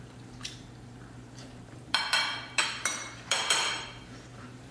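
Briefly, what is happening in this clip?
A metal spoon and fork clinking and scraping against a ceramic dinner plate while cutting food.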